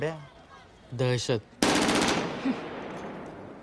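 A sudden, very loud rattling burst of bangs about two seconds in that dies away slowly, startling enough that someone reacts to it as a fright.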